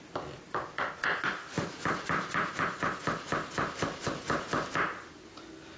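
Chef's knife slicing garlic cloves into thin matchsticks on a white plastic cutting board: a steady run of chopping strokes, about four a second, that stops about a second before the end.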